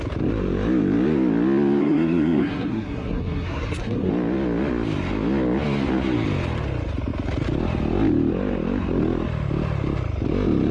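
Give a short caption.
Yamaha YZ250FX dirt bike's single-cylinder four-stroke engine ridden hard on a hot lap, revving up and dropping back again and again as the bike accelerates and slows, with a few sharp clicks and knocks.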